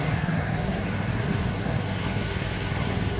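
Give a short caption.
Toro Grandstand stand-on mower's engine running steadily.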